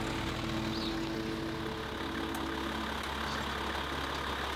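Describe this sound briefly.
Old Toyota 4x4's engine running with a steady low hum.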